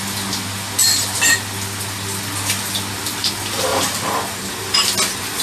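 Permanent-makeup rotary pen humming steadily as the needle works an eyebrow tattoo, with a few light clicks and clinks now and then.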